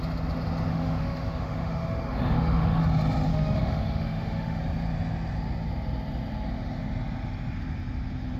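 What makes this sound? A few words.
combine harvester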